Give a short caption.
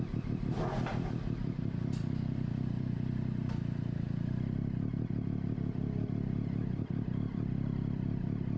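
Sport motorcycle engine idling, heard from close behind the rider.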